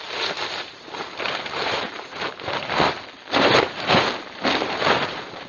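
Footsteps, about two a second, with a few heavier steps a little past the middle.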